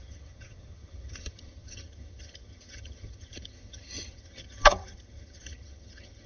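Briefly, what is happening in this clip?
Hand wrench working a rusty brake caliper slide-bracket bolt: scattered light metal clicks and scrapes.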